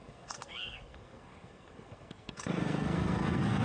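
A motorcycle engine comes in about two and a half seconds in and grows louder as it approaches. Before it is near silence, broken only by a faint brief chirp.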